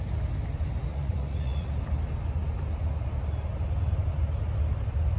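International chip truck's engine running steadily at idle, a low even rumble. A bird chirps briefly about one and a half seconds in, and faintly again near the end.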